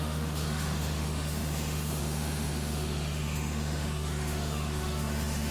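Single-engine Cessna light aircraft's piston engine droning steadily in flight, heard from inside the cabin.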